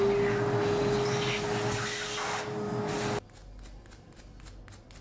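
Vacuum cleaner running with its hose nozzle over the lower burr of a Eureka Mignon Silenzio coffee grinder, sucking out coffee grounds: a steady motor whine over rushing air that stops suddenly about three and a half seconds in. Then a small brush scrubs the burr carrier with a faint, quick scratching.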